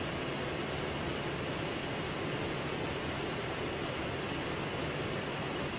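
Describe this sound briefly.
Steady rushing noise inside a Boeing 777 flight deck, the even roar of airflow and cabin air conditioning with no change in pitch or level.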